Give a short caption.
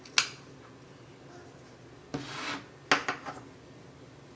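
Handling noise of cables and connectors being worked on a USB-C hub.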